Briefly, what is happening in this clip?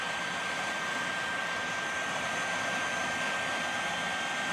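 The Shockwave jet truck's three Pratt & Whitney J34 jet engines idling, a loud steady rushing noise with a high whine held on one pitch.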